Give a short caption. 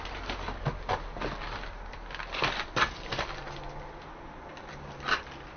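Footsteps on rubble, broken tiles and dry leaves, giving irregular crunches and sharp clicks.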